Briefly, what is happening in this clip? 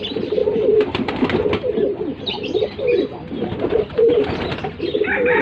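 Flock of domestic pigeons cooing over and over, with wings flapping now and then as birds take off and land.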